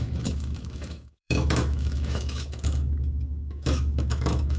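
Clear plastic bag crinkling and rustling as grey 3D-printed plastic kit parts are taken out and laid on a cutting mat, with small clicks and knocks of the parts. The sound cuts out briefly about one and a half seconds in.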